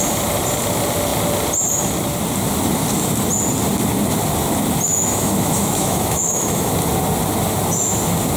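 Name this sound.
animal chirps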